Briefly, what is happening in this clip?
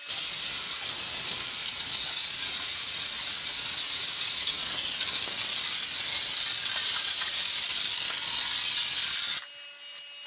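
Texture gun spraying wet popcorn-ceiling texture: a steady hiss of air and spray.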